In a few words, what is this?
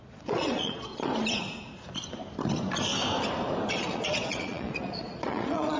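tennis rally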